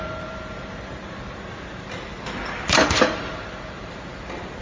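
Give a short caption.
Cutter on a protein bar extrusion line chopping the extruded slab into bars.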